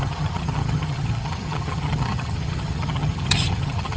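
Wind buffeting an outdoor microphone in gusts ahead of a thunderstorm, an uneven low rumble with a light hiss over it. A short sharp rustle comes about three and a half seconds in.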